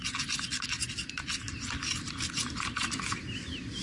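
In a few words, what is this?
spoon in mug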